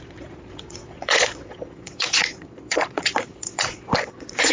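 Close-miked mouth sounds of a person chewing crunchy fried food, in a series of short crisp crunches. Near the end comes a longer noisy sip of soda through a straw.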